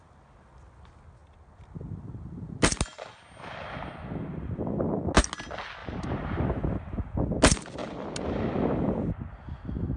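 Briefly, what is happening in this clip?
Rifle shots fired one at a time: an AK-74 in 5.45×39mm.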